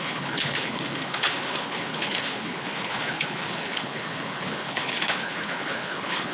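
Hailstorm: a steady hiss of heavy rain and hail, with irregular sharp clicks of hailstones striking hard surfaces, some sounding in quick clusters.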